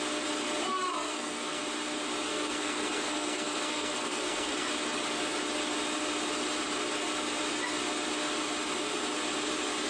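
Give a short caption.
Electric stand mixer running steadily, its beaters whipping a thin milky cream mixture in a plastic bowl, a constant motor whine with a hiss.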